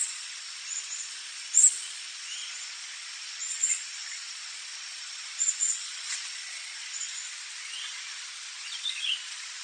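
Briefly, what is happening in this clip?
Forest ambience after rain: a steady, faint, high-pitched insect drone, with short high chirps repeating at irregular intervals and a few brief bird calls.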